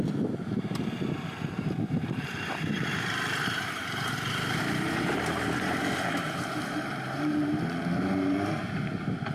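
A motor vehicle's engine running on the move, with wind rushing over the microphone; the engine note wavers up and down in the second half, and the sound drops away sharply near the end.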